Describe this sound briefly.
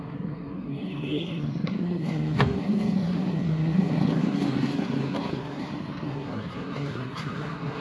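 Road traffic passing, vehicles swelling and fading several times, with short horn toots.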